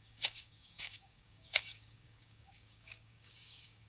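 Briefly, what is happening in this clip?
Hand pruning shears snipping pine shoots.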